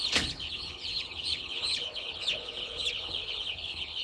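Dense chorus of peeping from hundreds of five-day-old broiler breeder chicks: many high, short peeps overlapping without a break. A single sharp knock about half a second in.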